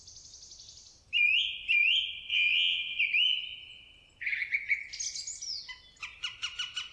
Sound effects > Animals
Beautiful birdsong 5
ambience, atmosphere, background, birds, birdsong, calm, environmental, European-forest, field-recording, forest, natural, nature, outdoor, peaceful, Poland, rural, singing, soundscape, wild